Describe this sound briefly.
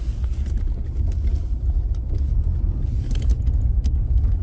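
Small irregular knocks and clicks from the steering column of a 2021 Toyota Hilux over a steady low road rumble, picked up from under the dashboard while driving on a rough dirt road. The knocking is a recurring steering-column noise in this model year, worse on dirt than on asphalt.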